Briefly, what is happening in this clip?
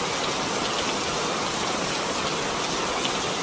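Rain falling steadily: an even hiss of rainfall with faint, scattered drop ticks.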